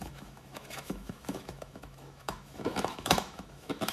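A cardboard cosmetics box being handled and opened: rustling and crinkling of the packaging, with several sharp light clicks and taps.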